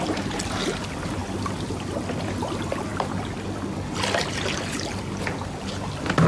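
Steady trickling water in a plastic basin, with a few sharp knocks near the end.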